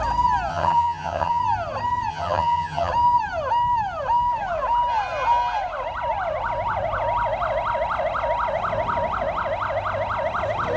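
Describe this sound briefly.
Several fire service vehicle sirens sounding together.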